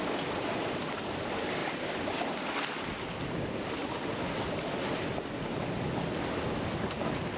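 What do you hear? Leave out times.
Steady rush of wind and sea on a sailboat underway offshore: wind buffeting the microphone over waves and water rushing past the hull, with no engine heard.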